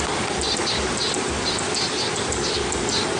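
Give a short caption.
Insects chirping in quick, irregular short bursts over a steady low rumble.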